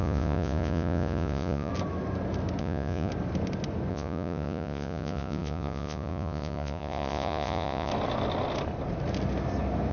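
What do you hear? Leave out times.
Interior of a 2002 MCI D4000 coach heard from the rear seats: its Detroit Diesel Series 60 inline-six diesel running under way through the Allison B500 automatic transmission, a steady drone whose pitch steps up and down several times as the bus changes speed and gear.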